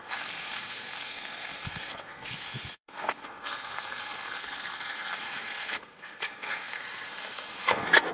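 Oxy-fuel cutting torch hissing steadily as its oxygen jet cuts through steel plate, with a brief break a little before three seconds in. The hiss stops near the end, followed by a few sharp metal clanks.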